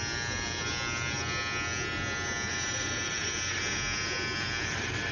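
Philips BT3221/15 cordless beard trimmer running with a steady buzz as its bare blade, with no comb fitted, is run over chin and neck stubble at the zero setting.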